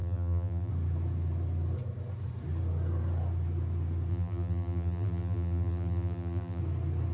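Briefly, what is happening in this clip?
Top-loading washing machine spinning its basket, the motor giving a steady low hum.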